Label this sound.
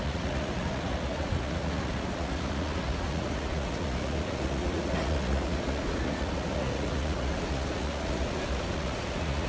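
traffic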